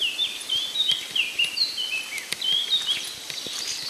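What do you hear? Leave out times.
A songbird singing: quick runs of short, high, down-slurred notes in several bursts, over a faint outdoor hiss with scattered light ticks.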